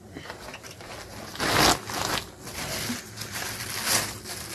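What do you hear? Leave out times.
Plastic bag rustling and crinkling as it is opened and handled, along with a cloth being spread out, with a few light knocks.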